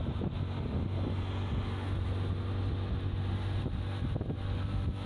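A boat's engine running steadily with a low hum, with wind buffeting the microphone.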